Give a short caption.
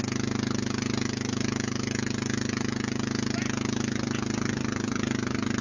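Snowmobile engine running at a steady, unchanging pitch while towing a rider on a sled.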